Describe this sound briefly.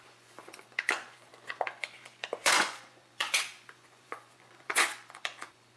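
A cocoa powder tin being opened by hand.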